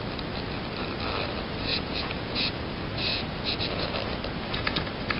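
O gauge three-rail model train rolling past: the metal wheels of sheet-metal coaches on MTH trucks give a faint, steady rumble on the track, with irregular clicks and ticks as they run over rail joints and points.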